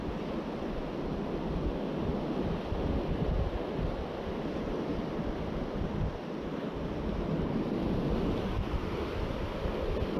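Small surf waves washing up a sandy shore in a steady rush, with wind buffeting the microphone.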